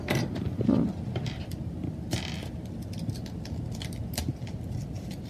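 Small plastic Lego pieces clicking and tapping as they are handled and pressed together, with a couple of short rustles.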